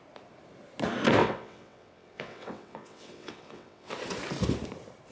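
A cat pushing its way into a cardboard box with a plastic window, knocking and scraping the box about: a loud bump about a second in, a few light knocks, then a longer rustling scrape as it squeezes inside.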